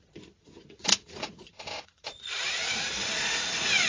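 A cordless drill turning the drivetrain of a WPL B-36 Ural RC truck, its gears and freshly greased driveshafts. It starts about two and a half seconds in with a whine that rises and then falls in pitch. Before that come a few light clicks, one sharp click about a second in.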